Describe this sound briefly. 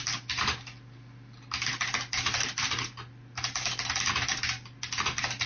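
Fast typing on an Elektronika MS 7004, a Soviet capacitive buckling-spring keyboard modelled on the IBM Model F: quick runs of keystrokes, each key sounding a little different from the next because the switches are inconsistent.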